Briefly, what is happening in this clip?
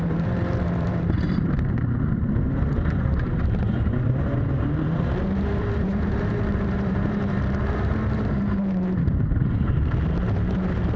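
Autocross race car's engine heard from inside the cabin, its pitch climbing and dropping again and again as it is driven hard, over gravel and tyre noise.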